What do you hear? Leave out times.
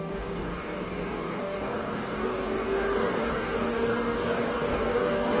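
The HP Compaq dc7800 USDT's cooling fan whirs faintly and speeds up in steps as its idle speed is raised in the BIOS. Its hum rises in pitch and grows louder.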